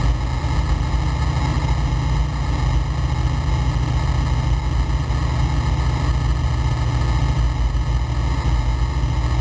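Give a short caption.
Flight Design CTLS light aircraft's Rotax 912 flat-four engine and propeller running steadily in flight, heard inside the cockpit with a steady rush of airflow.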